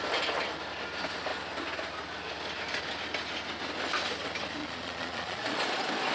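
Freight train cars rolling past, with the steady rumble of steel wheels on rail and a few sharp clicks over the rail joints. Near the end it grows louder as a Norfolk Southern diesel locomotive in the train's consist comes by.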